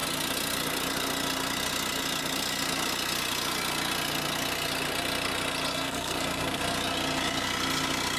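Car engine idling steadily, an even hum that neither rises nor falls.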